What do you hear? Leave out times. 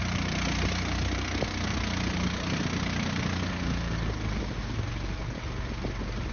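Engine of a wooden river boat running steadily, a low, even drone.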